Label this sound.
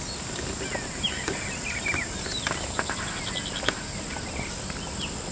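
birds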